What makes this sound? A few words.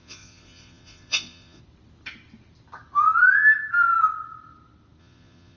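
parrot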